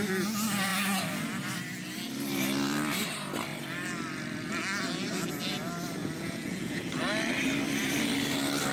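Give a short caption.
Motocross dirt bike engines racing past, revving up and down. The pitch rises and falls several times as riders shift and work the throttle.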